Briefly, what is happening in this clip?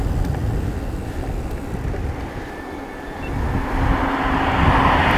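Wind gusting on the microphone.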